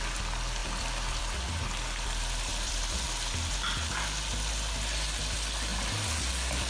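Chicken pieces and freshly added chopped tomatoes sizzling in hot oil in a pan, stirred and scraped with a wooden spoon, with a brief clink about three and a half seconds in.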